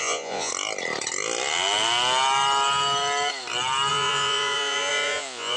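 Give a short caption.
Home-built two-stroke chainsaw modelled on the Stihl 070, ripping a medang log lengthwise.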